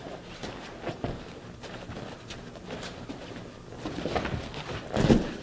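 Feet scuffing and shuffling on foam grappling mats as two men square up and one throws a jab. Near the end comes a heavy thud of bodies hitting the mat in a body-tackle takedown.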